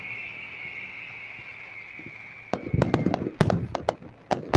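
Aerial fireworks: a steady high hiss fades out over the first couple of seconds, then from about three seconds in comes a rapid string of sharp bangs and crackles, loudest near the end.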